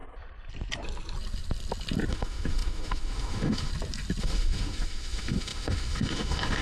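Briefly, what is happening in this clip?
Underwater water noise against a camera housing, rushing and gurgling with irregular knocks throughout.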